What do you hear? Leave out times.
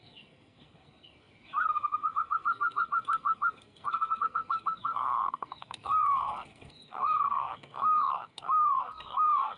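Dove cooing: a fast stuttering run of notes.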